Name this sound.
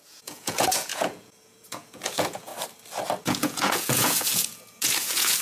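plastic bag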